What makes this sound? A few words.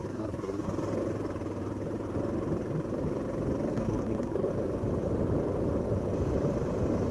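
motorcycle engine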